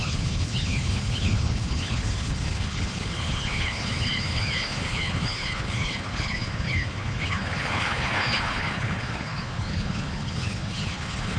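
Small birds chirping in short, quick repeated phrases, thickest in the middle, over a steady rushing background that swells briefly twice.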